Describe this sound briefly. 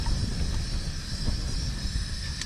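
Gas camping stove burning under a pot, with a steady low rumble of wind against the tent.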